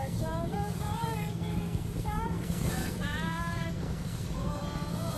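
Motorboat engine running steadily with wind buffeting the microphone, and a woman singing over it in held, sliding notes.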